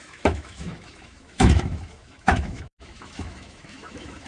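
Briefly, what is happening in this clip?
Water running and splashing.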